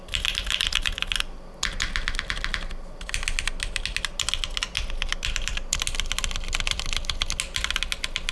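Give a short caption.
Typemaster 180 mechanical keyboard with a polycarbonate plate, lubed and filmed Alpaca V2 linear switches and Durock V2 stabilizers, typed on steadily. Key presses follow in quick runs.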